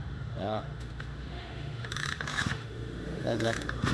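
Small two-stroke air-cooled brush cutter engine idling steadily with the throttle released.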